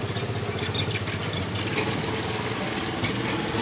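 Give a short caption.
A steady low engine hum runs under a few short, high chirps from small caged birds.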